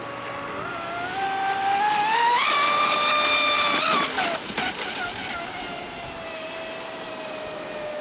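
Brushless electric motor of a Pro Boat Sonic Wake V2 RC speedboat whining on a run. The pitch climbs about a second in and holds high for about a second and a half, then drops suddenly as the throttle comes off and settles to a steady lower whine.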